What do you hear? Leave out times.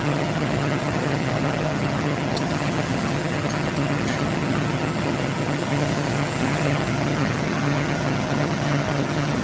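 Engine-room machinery running with a steady, loud drone: a constant low hum under a wash of noise, with a few faint clicks.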